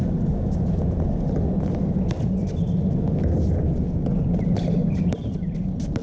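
Basketball knocks sounding now and then as the ball bounces on an outdoor court, heard as sharp, separate impacts over a steady low rumble.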